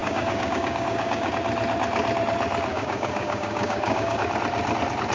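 Singer 1507 sewing machine sewing a straight stitch through eight layers of folded fabric: the motor whines steadily over a rapid needle clatter, and it sews without straining. The speed eases off slightly a little past halfway, then picks back up.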